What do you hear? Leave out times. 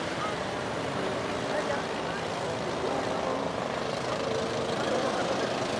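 Engines of several small stock cars running together on a dirt track, a dense mix of overlapping engine notes rising and falling as the cars accelerate and slow through the turns.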